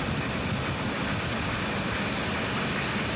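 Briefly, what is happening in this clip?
Steady roar of road and wind noise from a moving car, mixed with the working of two steam locomotives, New Zealand Railways J and Ka classes, double-heading under heavy smoke alongside.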